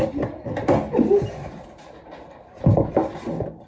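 Cardboard shipping box being cut open and unpacked by hand: rustling and scraping of cardboard, a sharp snap about a second in, and a few heavier knocks about three seconds in as a smaller inner box is lifted out.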